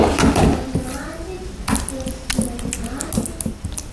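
A spoon knocking and scraping against a glass baking dish while spreading and pressing soft cottage-cheese mixture into it: a cluster of knocks at the start, then single sharp clicks about every second.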